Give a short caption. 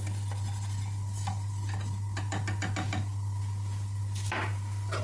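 Silicone whisk stirring a crumbly butter-and-flour roux in a nonstick pot.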